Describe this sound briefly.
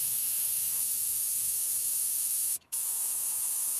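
Air hissing through the truck tire's valve stem.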